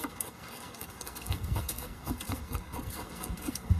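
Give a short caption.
Fillet knife blade scraping the scales off a skin-on speckled trout fillet: a run of short, irregular scrapes and ticks, with a couple of low bumps.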